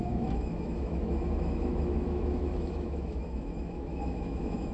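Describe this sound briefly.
Jelcz M121MB city bus heard from inside the passenger cabin while driving: steady low engine and road rumble.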